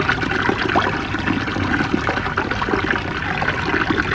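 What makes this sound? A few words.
running water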